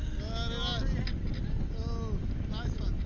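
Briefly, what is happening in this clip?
Strong wind rushing over the microphone of a selfie-stick camera in tandem paraglider flight.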